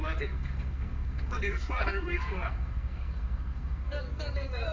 power station of art, Shanghai - Outside the museum
Outside the museum, Exhibition of the work of people talking on the phone sounds, Nearby boat traveling through the sound, Binaural recording, Zoom H6+ Soundman OKM II
Shanghai, China